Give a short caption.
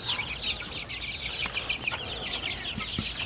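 A flock of young chickens calling constantly: many short, high-pitched peeps overlapping one another.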